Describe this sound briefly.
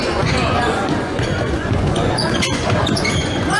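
Basketball game in a gym: a basketball bouncing on the hardwood court amid crowd and players' voices echoing in the hall.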